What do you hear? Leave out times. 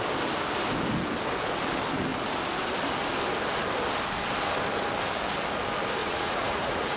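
Model airplane's electric motor and propeller, heard from a camera on the plane.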